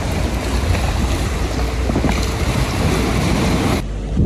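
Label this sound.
wind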